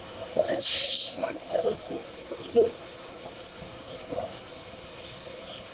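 Work sounds: a brief loud hissing rush about a second in, a sharp knock near three seconds, and scattered small knocks and thuds.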